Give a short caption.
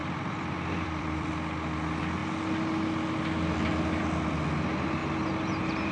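Diesel engine of a John Deere 333D compact track loader running steadily under load as it works with a big bale.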